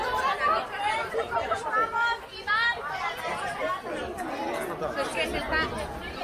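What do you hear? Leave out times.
Chatter: several people talking at once in an outdoor crowd, with no words clear.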